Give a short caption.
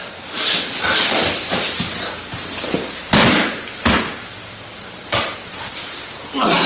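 Aikido breakfalls: bodies and arms slapping down on the dojo mat as partners are thrown.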